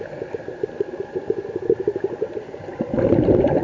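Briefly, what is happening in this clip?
Scuba diver's exhaled bubbles bursting from the regulator, heard underwater as gurgling, crackling bubbling.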